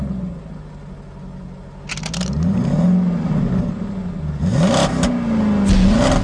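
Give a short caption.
Pickup truck engine revving up and down several times.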